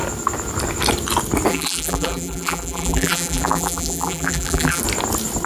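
A person chewing a mouthful of rice with kadhi and besan pakora eaten by hand: irregular wet chewing and mouth clicks, the sharpest about a half and one and a half seconds in.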